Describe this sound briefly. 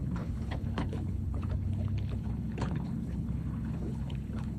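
Small fishing boat's engine running steadily, a low drone, with scattered light clicks and knocks on top.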